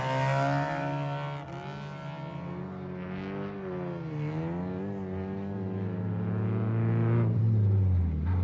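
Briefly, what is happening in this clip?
Rally car engine revving hard, its pitch climbing and falling again and again as it accelerates and changes gear.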